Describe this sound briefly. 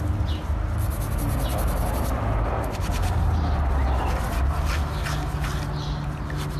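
Paintbrush bristles scrubbing a rusty steel punch part in a tub of soapy cleaning liquid, a dense rasping rub with a rumble from the tub.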